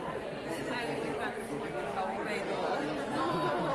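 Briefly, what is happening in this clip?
Many people talking at once in a large room: overlapping conversation with no single voice standing out.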